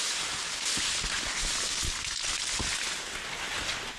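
Corn leaves rustling and brushing against a person pushing into the rows, with a few sharp crackles scattered through it.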